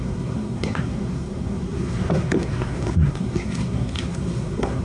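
A baby eating oatmeal: a handful of faint, scattered taps and clicks of a baby spoon against a ceramic cup, with small mouth sounds, over a steady faint hum.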